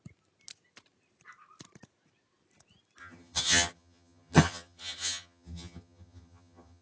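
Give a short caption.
A toy box's packaging being torn open and crinkled by hand to free a My Little Pony figure.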